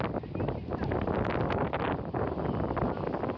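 Wind buffeting the microphone: a loud, gusty rumble that eases a little near the end.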